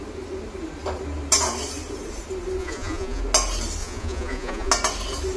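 Metal spatula stirring cashews in a metal kadai as they dry-roast, scraping and clanking against the pan with about five sharp clanks over a steady low hum.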